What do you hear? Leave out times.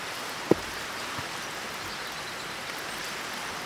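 Steady rushing of a shallow forest stream flowing over stones, with a few faint high chirps.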